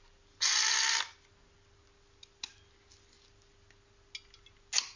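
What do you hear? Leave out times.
Handling sounds from a Bosch EasyCut 12 cordless saw and its plastic carry case: a few sharp plastic clicks.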